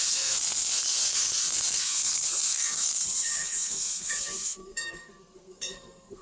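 Steam locomotive venting steam low around its wheels in a loud, steady hiss that dies away about four seconds in.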